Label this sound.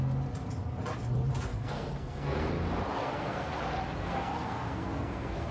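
truck engine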